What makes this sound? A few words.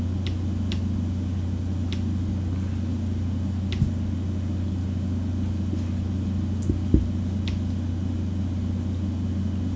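computer clicks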